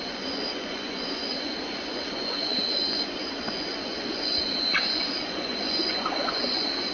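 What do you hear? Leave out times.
Night insects chirping.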